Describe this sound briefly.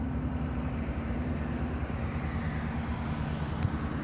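Diesel freight locomotive approaching with its engine running as a steady low drone.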